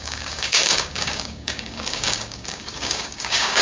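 Paper and plastic packaging being handled and opened by hand: rustling and crinkling in several short bursts, the loudest about a second in and another sharp one near the end.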